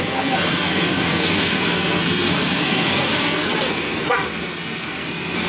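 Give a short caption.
Street traffic and engine noise running steadily, with people's voices and a few short sharp sounds.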